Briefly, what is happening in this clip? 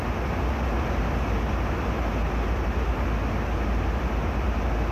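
Airliner cabin noise in flight: a steady deep rumble with a rushing hiss of engines and airflow over the fuselage, unchanging throughout.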